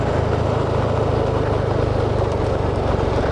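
Sport motorcycle engine running at a steady, even pitch while the bike cruises, under a steady hiss of wind and road noise.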